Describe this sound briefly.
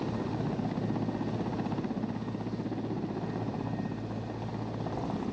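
Army transport helicopter hovering low and manoeuvring over a wet cricket field.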